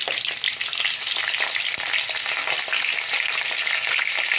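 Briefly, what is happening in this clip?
Frozen spring rolls deep-frying in hot oil in a wok.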